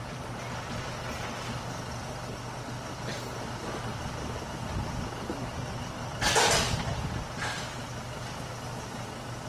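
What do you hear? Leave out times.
Construction tractor engine running steadily at idle, a low, even hum.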